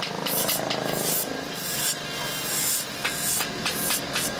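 A hand chisel cuts into a wooden table leg spinning on a wood lathe: a rough, continuous scraping hiss as the tool peels off shavings, broken by many irregular sharp ticks.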